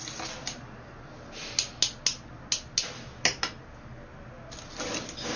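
Small sharp metallic clicks, about eight in two seconds, as the small parts of a GMC Yukon key cylinder are handled and fitted, with a short scraping, rubbing sound near the end.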